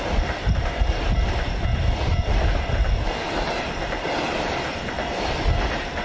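Recorded sound of a real passenger train running past: a steady rumble of wheels knocking over rail joints, with a high wheel squeal rising in the middle.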